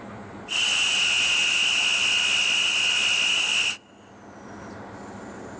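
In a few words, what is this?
train whistle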